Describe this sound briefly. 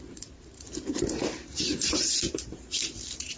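Plastic pony beads clicking and rattling as they are handled and threaded onto a needle and string.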